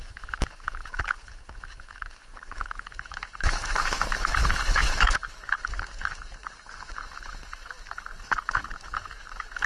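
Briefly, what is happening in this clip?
Mountain bike riding over a gravel dirt track: tyres crunching over loose stones and the bike and its handlebar mount rattling with many small clicks.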